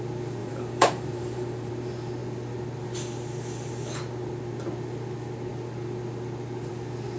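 Steady low electrical hum of room and recording noise, with one sharp click about half a second in and a faint rustle of clothing from the signer's moving arms a couple of seconds later.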